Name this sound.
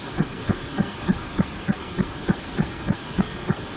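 ticking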